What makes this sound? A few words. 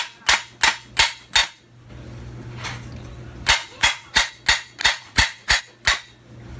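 hammer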